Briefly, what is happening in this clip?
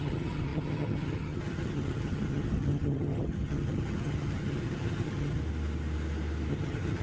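An engine running steadily with a constant low drone, with no change in speed.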